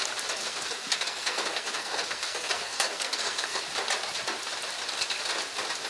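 Rain falling steadily, heard faintly as an even patter of drops.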